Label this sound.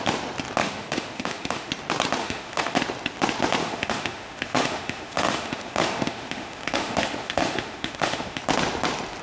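fireworks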